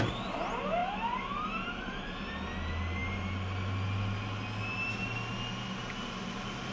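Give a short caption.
Whine of an open hard drive's spindle motor and bare platters.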